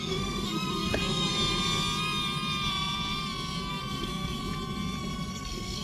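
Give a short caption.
DJI Neo mini drone's propellers whining as it flies an automatic circle, a steady high buzz with several pitch lines that waver slightly, over a low rumble.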